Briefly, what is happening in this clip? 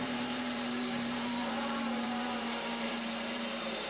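Electric meat grinder's motor running steadily with a constant hum over a dense whirring noise.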